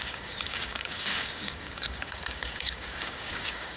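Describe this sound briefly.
Wooden tripod poles and cord being handled on dry pine-needle litter: scattered light clicks and knocks.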